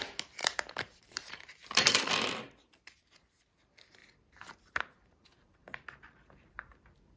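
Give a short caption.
A Kinder egg's plastic capsule and wrapping being handled and opened by hand.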